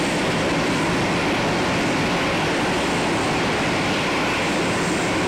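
Boeing 747-230F freighter's four jet engines on landing approach, a loud, steady, even noise that holds without change. It comes in abruptly just before, after silence.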